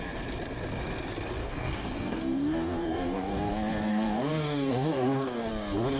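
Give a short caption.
KTM 300 SX two-stroke single-cylinder dirt bike engine under hard riding, its pitch rising again and again as it accelerates and dropping back between pulls.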